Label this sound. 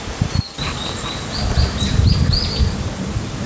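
bird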